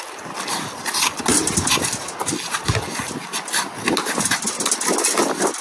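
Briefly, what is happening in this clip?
A basketball bouncing on a concrete court during play, with sneaker footsteps and scuffs. It comes as sharp, irregular thumps.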